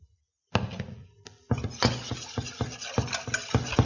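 A utensil stirring béchamel sauce in a stainless-steel saucepan, knocking and scraping against the pot in quick strokes about four a second. A couple of single clinks come first.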